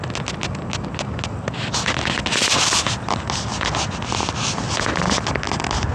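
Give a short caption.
Close handling noise from a phone held against a cat and clothing: scattered sharp clicks and crackles.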